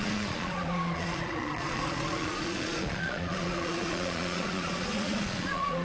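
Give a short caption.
Race car engine held at high revs, its note swinging slowly up and down, with tyres squealing continuously over it, as in a drift run.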